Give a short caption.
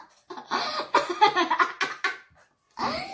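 A girl laughing hard in repeated bursts of belly laughter.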